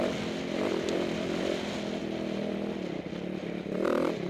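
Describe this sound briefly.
Dirt bike engine running under a rider on a rough trail, its pitch rising and falling constantly with the throttle. Short sharp knocks and clatter break in now and then.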